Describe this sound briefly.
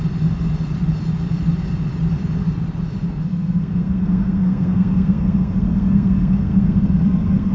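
Handmade model jet turbine with afterburner running on a test stand: a steady low rumble under a thin whine.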